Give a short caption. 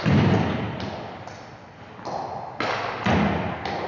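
Table tennis ball hit back and forth in a long rally.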